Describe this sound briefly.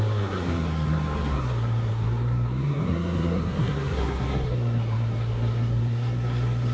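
Koenigsegg Agera R's twin-turbo V8 pulling away slowly in traffic at low revs.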